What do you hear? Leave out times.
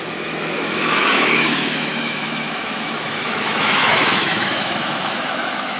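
Road traffic: a steady background of vehicle noise, with three louder vehicles passing, each swelling and fading.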